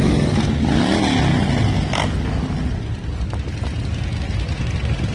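Loud, steady low rumble of motorcycle engines running in rally street traffic, with a brief rise and fall in pitch early on.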